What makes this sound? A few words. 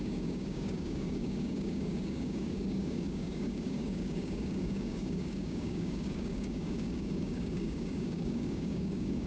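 jet engine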